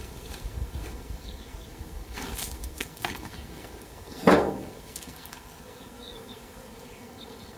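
Blocks being handled in a metal wheelbarrow: a few light knocks, then one louder thud about four and a half seconds in. Faint, short high chirps of small birds come and go in the background.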